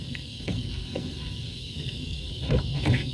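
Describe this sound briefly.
Steady high-pitched insect drone, with a few sharp knocks.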